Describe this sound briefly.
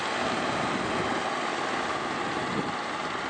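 Kubota M6040SU tractor's diesel engine running steadily under load while it drags a rotary tiller through flooded paddy mud.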